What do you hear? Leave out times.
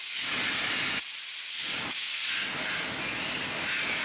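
A loud, steady hiss, strongest in the high range.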